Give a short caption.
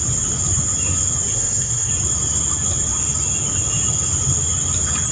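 Steady high-pitched drone of insects in the forest undergrowth.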